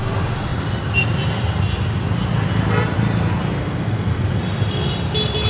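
Road traffic at a busy city intersection: a steady rumble of cars, motorbikes and auto-rickshaws, with a couple of faint horn toots.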